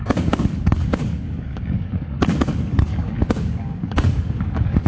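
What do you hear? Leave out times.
Professional fireworks display: comets and aerial shells launching and bursting in a dense, continuous barrage of crackling and bangs.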